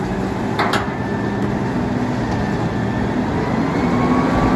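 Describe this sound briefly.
Autocar ACX Heil Freedom front-loader garbage truck's natural-gas engine running.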